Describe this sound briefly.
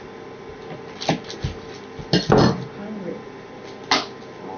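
A few sharp knocks of kitchenware on the table.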